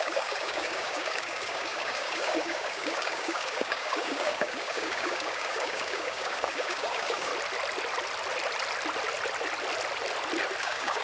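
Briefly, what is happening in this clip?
Shallow stream flowing over rocks: a steady, even wash of running water.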